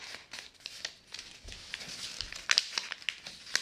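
A sheet of paper being folded and creased by hand, with soft rustling and short crinkles, a few sharper crackles in the second half.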